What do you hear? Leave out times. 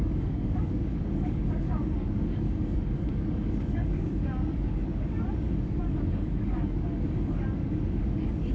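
Steady cabin noise inside an Airbus A320-214 on its landing approach: its CFM56 turbofan engines and the airflow make a constant low rumble with a faint steady hum above it.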